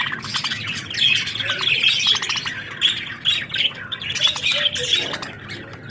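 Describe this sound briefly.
A flock of budgerigars chattering and chirping nonstop, many birds at once, the loudness rising and falling unevenly.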